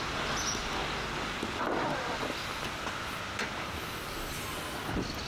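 Car rear hatch being opened: a sharp click about one and a half seconds in as the latch lets go, then another knock nearly two seconds later, over a steady outdoor hum.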